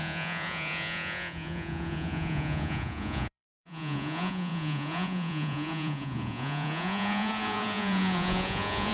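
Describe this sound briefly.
Rally car engines revving hard in three clips. In the first, the revs climb as a car pulls away.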